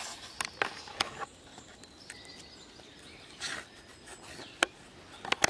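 Footsteps through dry leaf litter and fallen branches on a forest floor: scattered sharp cracks of twigs snapping underfoot, the loudest cluster near the end.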